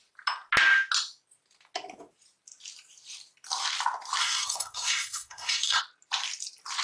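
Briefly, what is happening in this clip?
Hands kneading mashed potato with peas and chopped onion in a steel bowl.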